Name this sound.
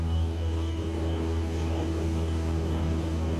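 airboat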